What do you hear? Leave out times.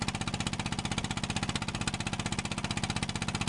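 Engine of a wooden fishing boat running steadily under way, a loud, even low drone.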